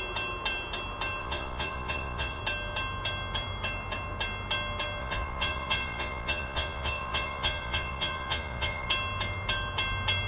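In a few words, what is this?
crossing bell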